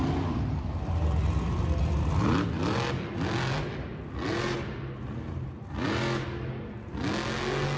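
Monster truck's supercharged V8 revving in repeated throttle bursts, the pitch climbing sharply about five times over a steady low rumble.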